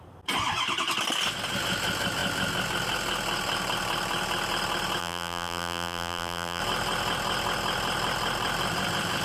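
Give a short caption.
Ford 6.0 Powerstroke V8 turbo-diesel being hot-started.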